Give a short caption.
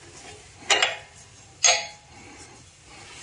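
A 10 mm wrench clinking on a steel nut and bolt as the nut is tightened on a motorcycle's adjustable side stand, the bolt held with an Allen key: about five short metallic clinks at uneven intervals.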